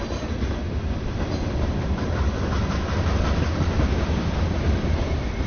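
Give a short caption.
Train passing close by at a grade crossing.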